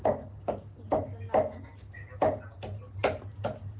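Kitchen knife slicing a cucumber on a white plastic cutting board: a steady run of short chops, about two to three a second.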